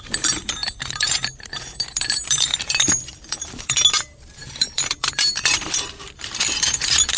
rummaging with scraps of metal, old pipes, chains, bolts, wire, nails, rusty tools etc.